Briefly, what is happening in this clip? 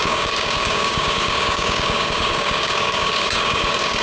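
Film projector running.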